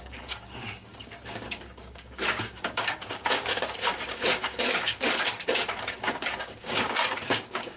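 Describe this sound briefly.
Rustling, clicking and scraping of sleeved power-supply cables being pulled and fed through a PC case's cable-routing holes.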